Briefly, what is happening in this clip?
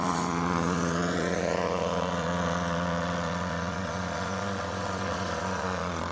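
Paramotor engine running steadily, its tone sweeping and phasing as it moves.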